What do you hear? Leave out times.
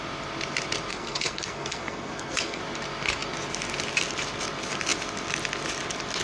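Plastic mailer bag crinkling and tearing as it is opened by hand, with scattered rustles and clicks and a few sharper snaps.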